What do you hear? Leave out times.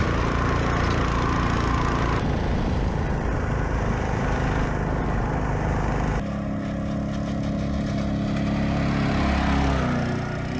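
A few faint clicks and splashes.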